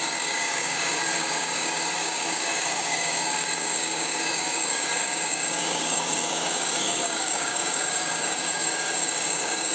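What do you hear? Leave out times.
A homemade lathe's belt-driven electric motor starts and runs steadily.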